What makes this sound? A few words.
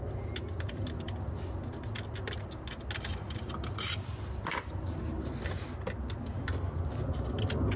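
cordless driver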